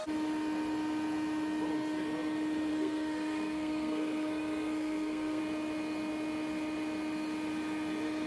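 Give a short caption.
Shop vacuum running with a steady motor whine as its hose sucks loose dirt out of a car's engine bay.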